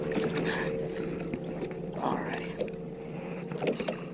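A boat motor hums steadily at an even pitch, with a few sharp knocks and bumps against the boat.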